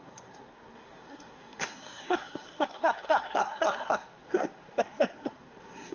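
Blue-and-gold macaw chick giving a quick run of about a dozen short calls, each falling in pitch, beginning about one and a half seconds in: begging a parent for food.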